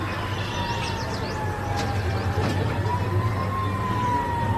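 A distant siren wailing slowly, its pitch falling, rising and falling again, over a steady low hum, with a few short bird chirps about a second in.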